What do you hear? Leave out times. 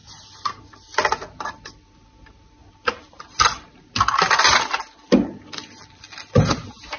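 Irregular taps, knocks and clicks of a toddler's hands on a windowsill and a plastic toy farm, over a faint steady hum.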